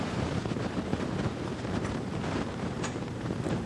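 Low, steady room noise with faint rustling and a few light ticks from hands crumbling packed brown sugar over a metal baking pan.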